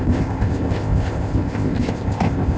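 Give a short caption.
Silicone spatula stirring and scraping sticky minced fish paste around a stainless steel bowl.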